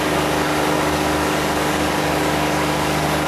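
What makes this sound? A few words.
sawmill engine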